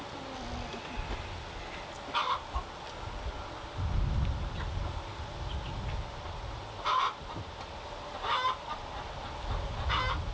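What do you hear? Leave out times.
Hmong black-meat chickens calling.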